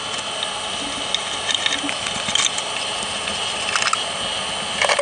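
Hex key clicking and scraping in the 3 mm socket-head screws of an aluminium amplifier case as they are undone: a few scattered light metallic clicks.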